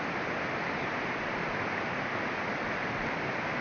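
Steady, even rush of a fast, bouldery river's water.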